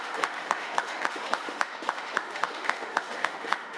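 Applause from a small group, with one nearby pair of hands clapping sharply and steadily at nearly four claps a second above the rest.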